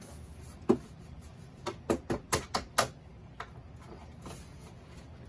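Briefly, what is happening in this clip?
Sharp clicks and knocks of a screwdriver and cardboard as a packing box is slit open.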